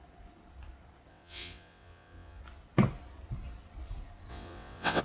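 A few sharp computer-mouse clicks over quiet room tone: one about three seconds in and two in quick succession near the end, with a soft breath before them.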